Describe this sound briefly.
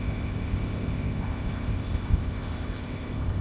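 Dennis Dart single-deck bus heard from inside the saloon: engine and drivetrain running with a steady whine over a low rumble.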